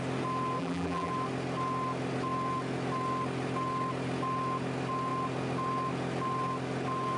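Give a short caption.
A heavy truck's back-up alarm beeping steadily over the low running of a large vehicle engine.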